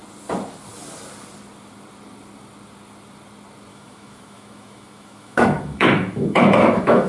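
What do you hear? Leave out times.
A pool shot: the cue tip strikes the cue ball.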